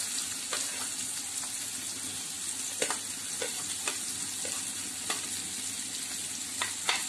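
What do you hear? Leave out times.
Sliced onions and curry leaves hitting hot oil in a metal kadai and sizzling.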